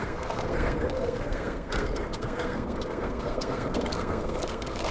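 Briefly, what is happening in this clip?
Alta Redshift MXR electric dirt bike being ridden over rough, rocky trail: a steady clatter of knocks and rattles from the tyres, chain and suspension, with no engine note.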